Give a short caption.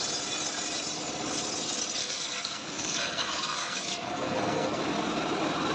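Homemade circular saw bench ripping a trembesi (rain tree) log lengthwise, the blade cutting through the green wood.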